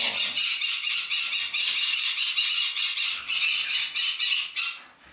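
A flock of Pyrrhura conures screeching loudly and without pause, many rapid overlapping high calls, cutting off abruptly about four and a half seconds in.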